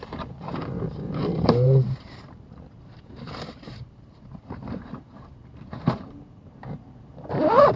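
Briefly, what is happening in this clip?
Handling of a plastic takeout bag and an insulated delivery bag.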